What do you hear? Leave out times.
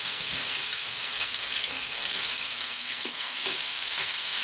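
Cubes of pork belly going into hot oil in a frying pan.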